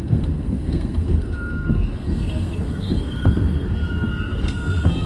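A New York City Subway 1 train passing close alongside the platform: a heavy, steady rumble of the cars with wheel clatter. From about a second in, thin high squeals from the wheels come and go over it.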